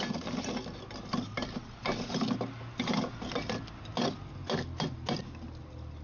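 Chunks of lump charcoal crackling and clinking as an electric charcoal starter's metal element is pushed and worked among them to light the fire. There are scattered light crackles and taps, then four sharp clinks about four to five seconds in.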